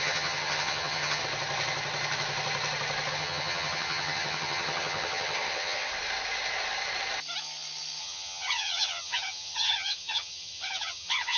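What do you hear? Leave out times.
Grizzly mini mill running with a fly cutter facing aluminum, the cutter held in a 3D-printed PLA collet: a steady motor hum.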